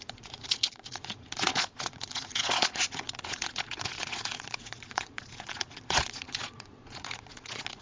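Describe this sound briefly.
Foil trading-card pack wrapper being torn open and peeled back by hand.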